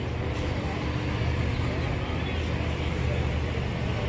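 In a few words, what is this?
ice resurfacer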